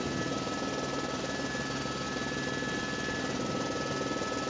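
Helicopter cabin noise: the engine and rotors running steadily in flight, with a couple of faint steady high-pitched tones.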